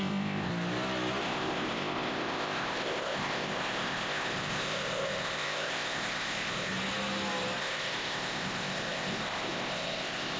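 Pulling tractor's engine at full power, hauling the weight-transfer sled down the track. The revs climb at the start, hold steady and loud, then drop off sharply near the end.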